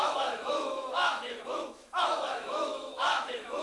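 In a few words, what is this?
chanting group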